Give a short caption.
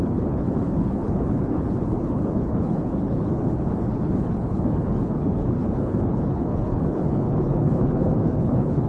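Jet airliner cabin noise in flight: the steady, deep rumble of engines and rushing air heard inside the cabin, unchanging in level, with little high hiss.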